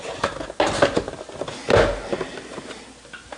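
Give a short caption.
Foil trading-card pack wrappers crinkling and tearing as packs are lifted out of a cardboard box and ripped open by hand.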